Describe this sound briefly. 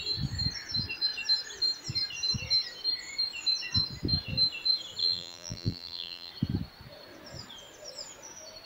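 Several songbirds singing together.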